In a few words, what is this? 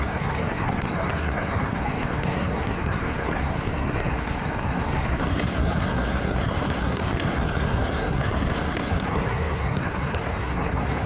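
boiling stew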